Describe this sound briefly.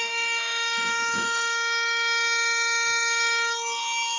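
Dremel rotary tool with a cutoff wheel whining at high speed.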